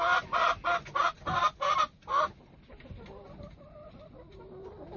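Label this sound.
chicken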